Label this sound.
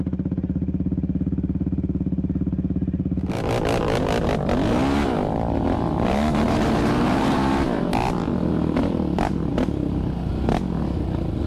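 ATV engine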